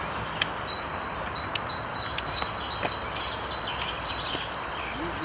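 A small songbird singing series of short, high, repeated notes that alternate between two pitches, over a steady outdoor hiss. A few sharp clicks sound among them.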